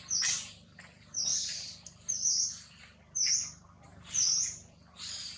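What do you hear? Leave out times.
A bird chirping.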